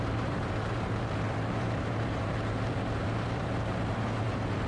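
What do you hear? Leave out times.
Nitro-burning 1948 Vincent 1000cc V-twin race engine running hard at a steady pitch at high speed, heard from on board the bike, with heavy wind rush over it.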